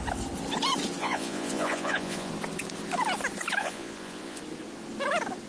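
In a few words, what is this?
animal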